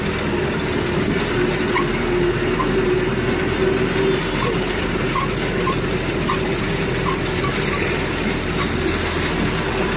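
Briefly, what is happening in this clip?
Ride noise aboard a road-going tourist land train: the towing vehicle's engine drones steadily as the wagons roll along, with scattered short high squeaks and an occasional knock.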